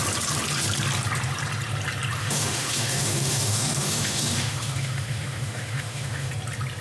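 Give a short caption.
Tap running into a stainless steel sink, the water splashing unevenly as a baby chimpanzee's hands move under the stream.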